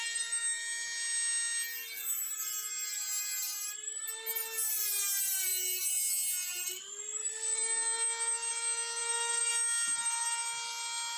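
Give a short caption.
Dremel rotary tool with a cutoff wheel whining at high speed.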